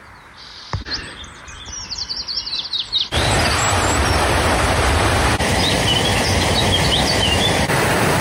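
Outdoor ambience: after a couple of seconds of near silence, a steady hiss of open air sets in with small birds chirping now and then. The hiss steps up louder near the end.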